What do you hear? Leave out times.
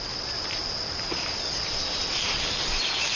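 Tropical forest ambience: a steady high-pitched insect drone, with faint short chirps and a couple of brief rustling sounds.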